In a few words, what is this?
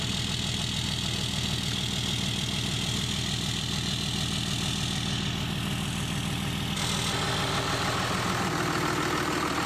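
diesel engine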